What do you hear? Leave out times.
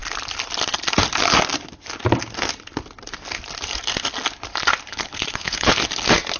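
Foil trading-card pack wrappers being torn open and crinkled by hand in a dense run of crackling.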